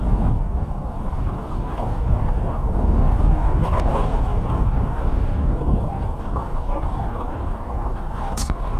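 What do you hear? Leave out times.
Wind rumbling on the microphone over small sea waves lapping and washing around a submerged breakwater.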